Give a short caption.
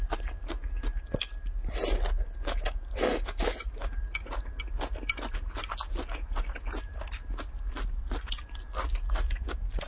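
Close-miked mukbang eating: wet chewing, smacking and slurping of spicy noodle strips with shredded vegetables, full of small mouth clicks.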